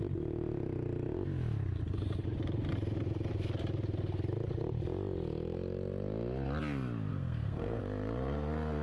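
Dirt bike engine running at a steady low speed, then revved up and back down twice in slow swells during the last few seconds.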